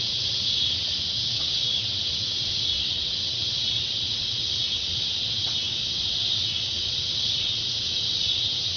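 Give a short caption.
Chorus of Neotibicen cicadas, scissor grinder (N. pruinosus) and swamp cicada (N. tibicen), calling together as one steady, high, unbroken buzz.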